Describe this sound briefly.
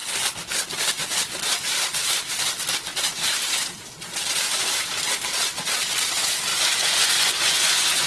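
Potato chips being crushed by hand inside their plastic bag, a dense crunching and crackling with the bag crinkling, breaking the chips down into crumbs.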